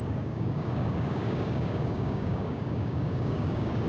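Space Shuttle Main Engine, a liquid-hydrogen/liquid-oxygen rocket engine, firing steadily during a static test: a continuous loud rushing noise, heaviest in the low end.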